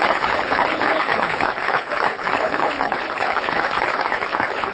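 Audience applause: many people clapping together at an even level.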